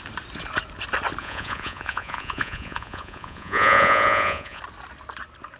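A lamb sucks at a feeding bottle, with many small clicking and smacking sounds. About three seconds in, a sheep gives one loud bleat lasting just under a second.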